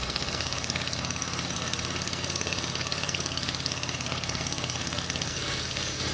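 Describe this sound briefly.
Small portable generator engine running steadily.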